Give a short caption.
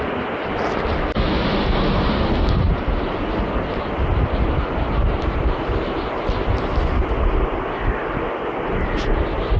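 A steady rushing noise on a handheld phone's microphone, with irregular low bumps and a few light clicks of handling as the camera is moved about.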